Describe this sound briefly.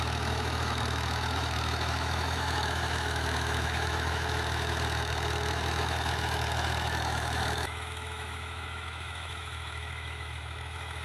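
A farm tractor's diesel engine runs steadily under load while working a field.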